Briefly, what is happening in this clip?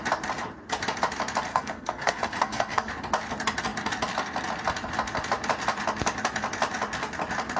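A chair making a rapid, even chugging that sounds like a tractor engine.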